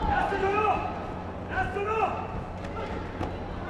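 High-pitched shouted calls from voices off the mat, two short bursts in the first half, over a low steady hum.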